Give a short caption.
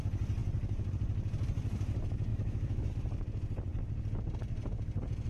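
Motorcycle engine running steadily while riding along, a low, even engine note with a fast regular pulse.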